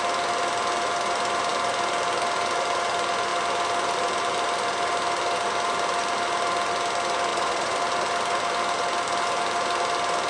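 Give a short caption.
Home-movie film projector running steadily: an even mechanical whir and clatter from the motor and film drive, with a constant hum.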